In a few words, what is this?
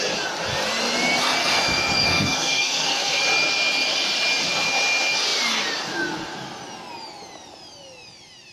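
blower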